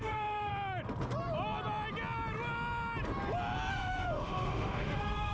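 Roller coaster riders screaming in a string of long, high cries, several of which slide down in pitch at the end, over a steady low rumble of wind and the wooden coaster's train on the track.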